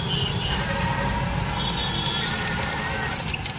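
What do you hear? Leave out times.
City street traffic heard from a moving cycle rickshaw: a steady low rumble of passing auto-rickshaws, scooters and cars.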